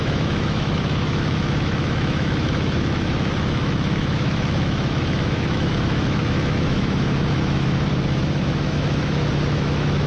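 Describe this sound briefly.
Stearman biplane's radial engine and propeller running steadily in flight, under a constant rush of air.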